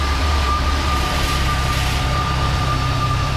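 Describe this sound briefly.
Turbocharged VW AP 1.9 engine idling steadily on a chassis dyno, a low even rumble with a steady high-pitched whine over it.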